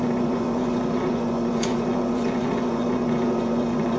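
Steady electric motor hum from workshop machinery, with a sharp click about one and a half seconds in and a fainter tap shortly after.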